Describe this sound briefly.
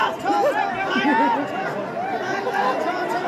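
Crowd of spectators chattering: many overlapping voices at once, with no single speaker standing out.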